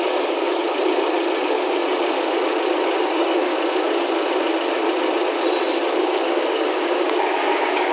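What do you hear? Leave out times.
Engine running steadily while diesel is pumped from a tanker into an excavator.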